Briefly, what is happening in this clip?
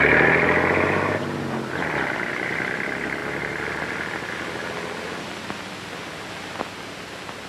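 A motor vehicle driving off.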